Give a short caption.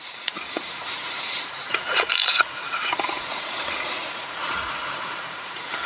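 Knife cutting potatoes on a wooden chopping board.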